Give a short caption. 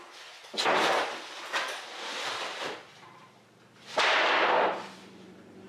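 A plywood sheet being lifted, slid and dropped onto a 2x4 wooden shelf frame: four loud scraping knocks of wood on wood.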